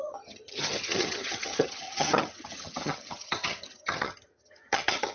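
Rustling, crinkling and knocking of plastic as a plastic water dipper is set down into a plastic-covered pan and another plastic item is picked up, densest from about a half to three and a half seconds in. Voices are heard in the background.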